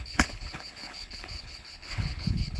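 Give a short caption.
Insects chirring steadily in dry summer grass, a high, fast-pulsing buzz. A few sharp knocks and low thuds stand out above it.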